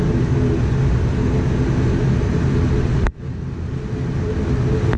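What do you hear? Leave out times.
ATR 72-600's Pratt & Whitney PW127 turboprop engines and propellers heard from inside the cabin: a steady, even drone while the aircraft taxis.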